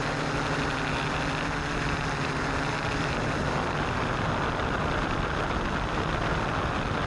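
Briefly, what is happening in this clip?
Electric motors and propellers of a six-rotor hexacopter droning steadily in flight, heard close up from a camera mounted on the craft, over a broad rushing noise.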